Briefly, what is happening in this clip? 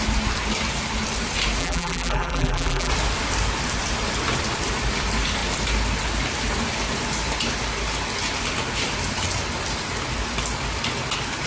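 Steady rain falling on wet asphalt paving, an even hiss with scattered sharper ticks of individual drops.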